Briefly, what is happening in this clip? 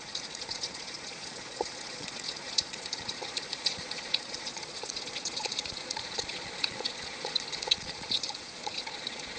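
Underwater ambience picked up by a camera on a coral reef: a steady watery hiss with sharp clicks and crackles scattered throughout.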